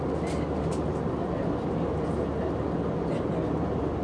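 Steady cabin noise of an Airbus A320 airliner in cruise: an even rumble of airflow and engines with no change in level.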